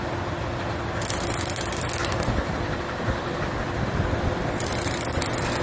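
A downed cicada giving two short buzzes, each about a second long, one about a second in and one near the end: the distress buzz of a cicada being nosed by a dog.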